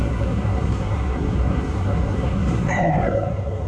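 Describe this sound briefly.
MRT Putrajaya Line train running along an elevated viaduct, heard from inside the cab-front car as a steady low rumble of wheels and motors on the track.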